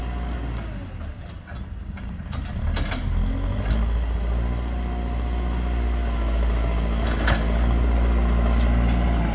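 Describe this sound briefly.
JCB 4CX backhoe loader's diesel engine working under load, its pitch rising and falling with the throttle.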